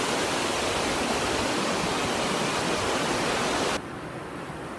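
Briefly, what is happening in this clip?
Ocean surf washing onto a sandy beach, a steady rushing wash of breaking waves.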